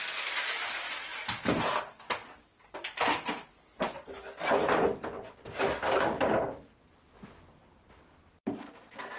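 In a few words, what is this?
knife scraping wood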